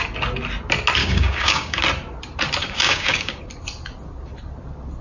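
Coloured pencils clicking and clacking against one another as a handful is picked out of a tray and gathered in the hand: a string of irregular light clacks that thins out after about four seconds.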